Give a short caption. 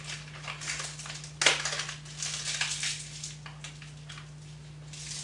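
Packaging crinkling and rustling as it is handled, in irregular bursts.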